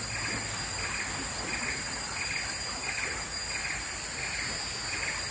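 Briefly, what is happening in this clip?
Insects calling.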